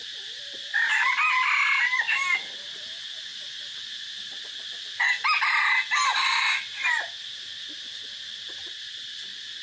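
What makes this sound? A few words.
rooster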